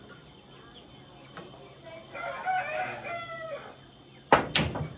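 A rooster crows once about two seconds in, a single long call. Near the end comes a sharp, loud clack of a cue striking the cue ball, followed at once by a second click of ball hitting ball.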